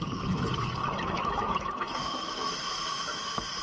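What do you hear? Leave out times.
Scuba diver breathing underwater through a regulator.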